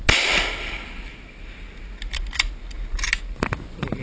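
A single hunting rifle shot, sharp and loud, its report dying away over about a second. A few quick clicks follow later.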